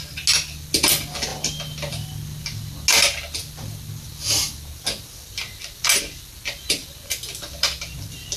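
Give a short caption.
Irregular metallic clicks and taps of a hand wrench working the ignition coil's mounting bolt tight on the engine block, over a faint steady low hum.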